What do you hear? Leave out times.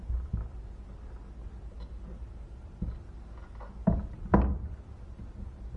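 Irregular knocks and clunks from handling the metal casing of a Simson Schwalbe moped engine and its side cover on the workbench.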